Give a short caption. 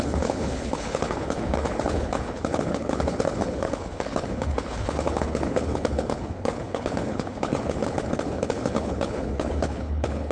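Aerial fireworks going off in rapid succession: a dense, continuous crackle of bursts and reports.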